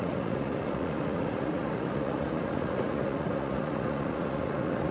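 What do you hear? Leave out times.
Steady engine and road noise of a moving vehicle: an even rumble with a faint constant hum.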